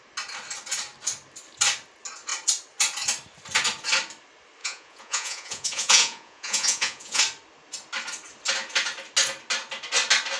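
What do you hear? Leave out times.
Steel spanner clicking and scraping against a nut and the metal leg of an industrial sewing machine stand as a bolt is tightened by hand.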